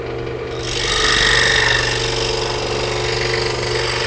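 Scroll saw running with a steady hum, its blade starting to cut into a wooden board about a second in, adding a rasping sawing sound.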